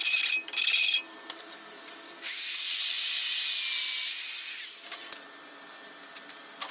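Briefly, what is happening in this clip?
Cordless drill boring into the sheet-steel top of a welded steel box.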